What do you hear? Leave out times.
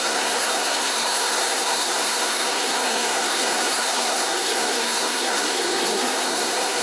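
Household blender running continuously, whirring through a thick mix of cooking oil and liquid laundry detergent for homemade bar soap.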